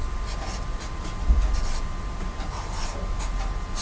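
Felt-tip marker writing on paper: a string of short scratching strokes, the loudest near the end.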